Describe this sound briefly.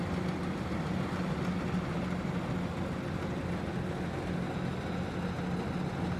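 Kubota DC105X combine harvester running steadily while harvesting rice: a diesel engine with a constant deep hum under the threshing machinery.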